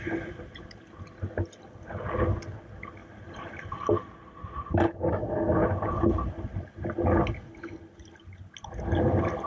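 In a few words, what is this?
kayak paddling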